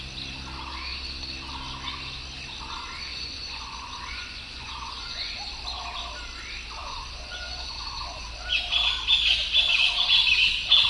桃米巷, Puli Township - Birdsong
Birdsong, Chicken sounds
Nantou County, Puli Township, 桃米巷11號